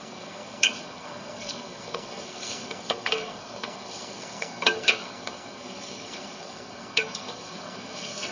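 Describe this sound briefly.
Metal spatula clanking and scraping against a pan in sharp, irregular strikes over the steady sizzle of a stir-fry cooking.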